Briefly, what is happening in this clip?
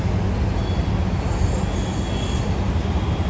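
Steady city street noise with a heavy low rumble.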